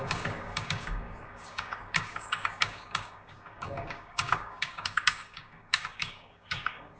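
Computer keyboard typing: quiet, uneven keystrokes coming in short runs of a few clicks a second.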